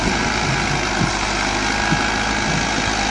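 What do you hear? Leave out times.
A farm tractor's diesel engine runs steadily under load as it drags a levelling plank through flooded paddy mud.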